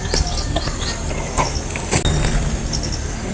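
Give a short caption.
Scattered soft knocks and sharp clicks of a bar and hands loosening soil around a young tree's roots, with faint short bird chirps in the background.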